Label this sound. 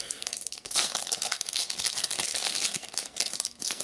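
foil wrapper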